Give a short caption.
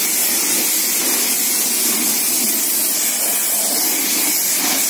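Pressure-washer lance spraying a high-pressure jet of water onto a car's doors and bodywork, rinsing off foam: a steady hiss of water and spray.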